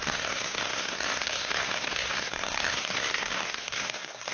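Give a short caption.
A 200-gram fountain firework burning steadily, a continuous hissing spray with dense crackling.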